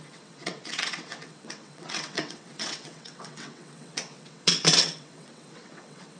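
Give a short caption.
Irregular metallic clinks and scrapes from hand tools on the exhaust pipe and hangers as a car's rear muffler is worked loose from its mounts.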